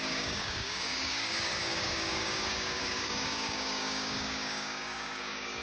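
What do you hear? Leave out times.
Corded jigsaw cutting through a sheet of Paxolin (SRBP) board, its motor running loud and steady.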